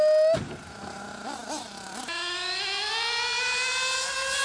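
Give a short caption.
Kyosho Inferno nitro RC buggy's small glow engine at full throttle.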